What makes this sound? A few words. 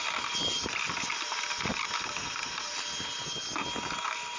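shop vacuum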